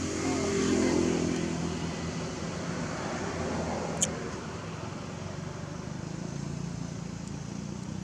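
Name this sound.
traffic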